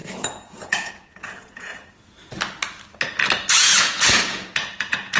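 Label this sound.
power drill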